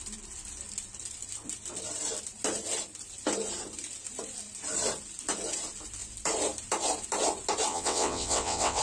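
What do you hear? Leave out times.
A perforated steel ladle scraping and knocking against a metal kadai as a dry, crumbly fry is stirred, over a steady frying sizzle. The strokes come in quick runs.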